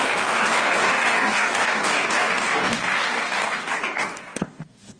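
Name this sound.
audience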